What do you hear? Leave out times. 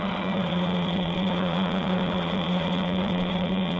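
Bixler RC plane's brushless electric motor and pusher propeller running in flight, heard from a camera on the plane with air rushing past.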